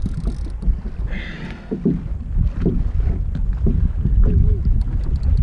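Wind buffeting the microphone and choppy sea water against a kayak hull, a constant low rumble, with a couple of short hisses early on and scattered short clicks in the second half.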